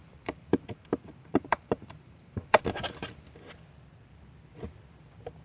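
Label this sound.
slime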